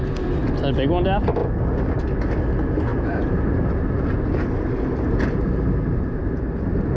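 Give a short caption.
Steady low rumble of a boat's engine running, mixed with wind and water noise, with a few light clicks and knocks.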